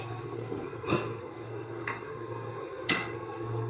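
Three sharp metal clicks and clinks about a second apart, the last the loudest, as a gas stove is switched off and a kadai is moved to another burner and covered with its steel lid. A low steady hum runs underneath.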